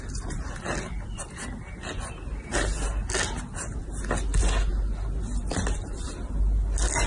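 A chow chow puppy pawing and mouthing an ice cube on a laminate floor. The ice and claws make scattered light taps and scrapes, with a few louder knocks in the second half.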